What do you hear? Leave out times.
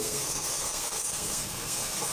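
Marker pen writing on a whiteboard: faint squeaks and scratches of the tip in a few short strokes.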